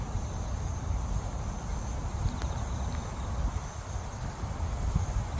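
Wind buffeting the microphone as an uneven low rumble, over a faint steady high-pitched chirring.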